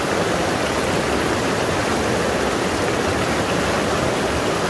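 Creek water running steadily, an even rushing sound with no breaks.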